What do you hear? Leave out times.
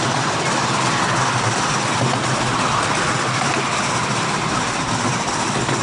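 Miniature steam locomotive, a scale replica of a Merchant Navy class engine, running on the track while hauling a long train of passenger coaches.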